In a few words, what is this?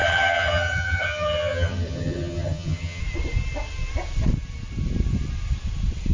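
rooster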